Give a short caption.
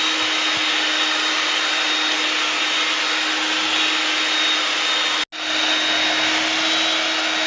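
Electric hand mixer running at a steady speed, its beaters whipping cake batter in a plastic bowl: an even motor whine with whirring hiss.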